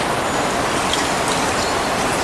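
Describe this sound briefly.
Steady rush of a flowing river, with birds singing short, chirpy phrases several times over it.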